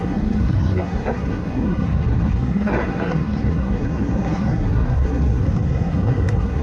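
A vehicle horn honks: a quick, faint double toot about a second in, then one louder, slightly longer toot about three seconds in, over a steady low rumble of wind on the microphone and street traffic.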